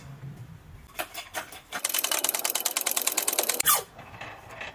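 A steel sheet knocks down onto the steel bed of a metal press. A few clicks follow, then a rapid, even mechanical clatter for about two seconds while the press works. The clatter ends in a short falling squeal.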